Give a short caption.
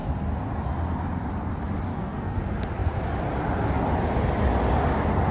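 Street traffic noise.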